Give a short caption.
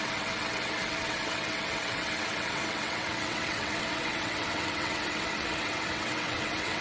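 Table saw motor running steadily at speed, spinning a disc of thick paper fitted in place of the saw blade, free-running with nothing being cut.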